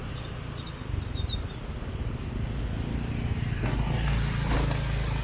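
Motorcycle engine running steadily at low riding speed with a deep rumble, under wind noise on the microphone. About three seconds in, a louder, even rushing noise joins.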